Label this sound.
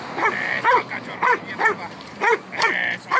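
dog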